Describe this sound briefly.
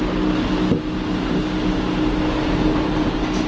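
Inside a Berlin S-Bahn class 480 electric train under way: steady running and rolling noise with a strange drone of several held low tones.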